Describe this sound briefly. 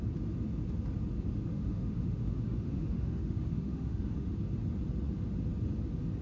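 Steady low rumble of an Airbus A321 on approach, heard inside the cabin: engine and airflow noise with a faint steady hum over it.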